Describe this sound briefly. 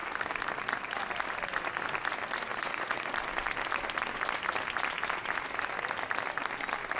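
Audience applauding a finished performance by a wind band: steady, dense clapping from many hands.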